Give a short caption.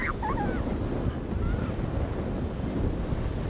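Inflatable snow tubes sliding fast over packed snow.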